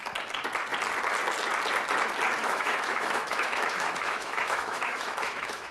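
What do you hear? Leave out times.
Audience applauding.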